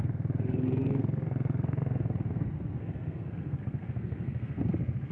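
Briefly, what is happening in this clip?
Small motorcycle engine running steadily at low speed, heard from on the bike itself, with people's voices around it.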